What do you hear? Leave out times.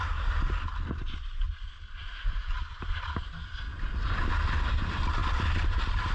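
Skis sliding and scraping over snow at speed, with wind buffeting the microphone.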